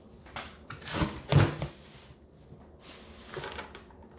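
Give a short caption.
A stripped-down Stihl MS-250 chainsaw being handled and shifted in a cardboard box: scattered knocks and cardboard rustling.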